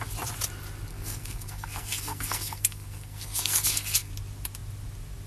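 Small clicks and rustles of handling as test probes are put to an AC adapter's plug to measure its output voltage, over a steady low electrical hum.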